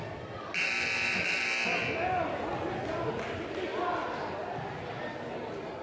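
Gymnasium scoreboard buzzer sounding once for about a second, harsh and loud, over the steady murmur of voices in the gym.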